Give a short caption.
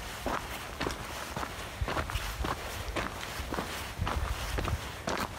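Footsteps on a loose rocky dirt trail.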